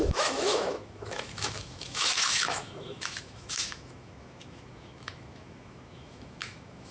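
The zipper of a hard-shell keyboard carrying case being pulled open for about a second and a half, with a dull knock near the end of the pull. Small plastic zip-lock parts bags then crinkle, loudest about two seconds in, followed by a few light, scattered ticks.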